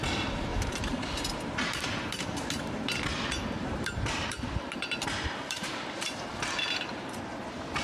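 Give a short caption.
Farrier's hammer striking a red-hot steel draft horseshoe on an anvil while forging it.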